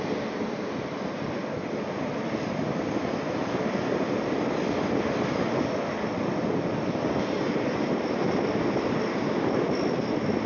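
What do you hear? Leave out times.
Turboprop engines of several C-130 Hercules transports running as they taxi together: a steady loud drone with a steady high whine.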